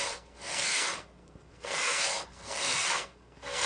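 Wooden edge of a fiddle plate section rubbed back and forth on 220-grit sandpaper laid flat: about five slow, even sanding strokes with short pauses between. The edge is being trued flat to close a gap in a joint.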